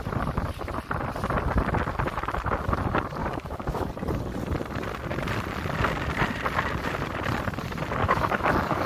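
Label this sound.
wind and water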